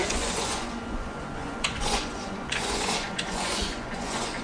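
Remote-control ladybug robot toy's small electric motor and plastic walking-leg gears buzzing as it scuttles over carpet. It runs steadily for about the first second, then in short stop-start bursts with a few clicks.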